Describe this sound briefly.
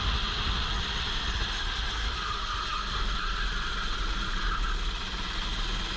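Go-kart engine running flat out on track, heard through a helmet-mounted camera, with heavy wind rumble on the microphone. The engine pitch shifts a little now and then as the kart speeds up and slows.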